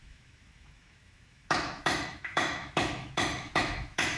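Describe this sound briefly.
Hammer blows on cast concrete steps being demolished, each a sharp strike with a short ring. There are three separate strikes.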